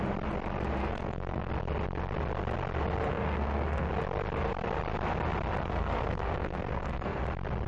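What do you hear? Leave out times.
Mercedes-Benz OM-904LA diesel engine of a city bus running under way, with its Allison automatic transmission.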